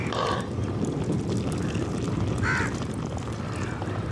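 A bird, crow-like, gives short caws near the start and again a little past halfway. Under it runs a steady low crackling and bubbling from a wood fire and the pot of curry boiling on it.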